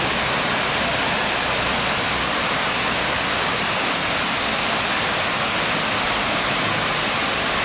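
Steady, even hiss of outdoor forest ambience with no distinct source. Two high-pitched buzzes of about a second each sound over it, one about a second in and one near the end.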